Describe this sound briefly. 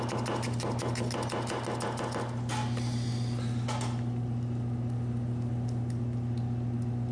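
Delbert Ealy Damascus gyuto slicing a tomato on a wooden cutting board.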